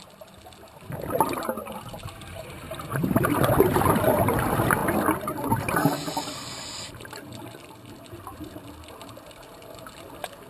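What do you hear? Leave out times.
Scuba regulator exhalations recorded underwater.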